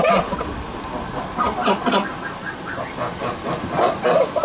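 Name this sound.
goose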